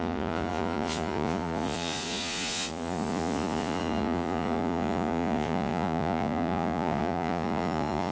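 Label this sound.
freight train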